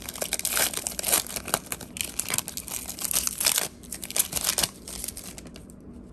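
Foil wrapper of a Diamond Kings baseball card pack being torn open and crinkled by hand: a dense crackling that dies away about four and a half seconds in.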